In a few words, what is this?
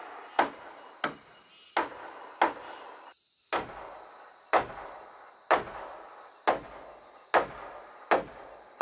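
hammer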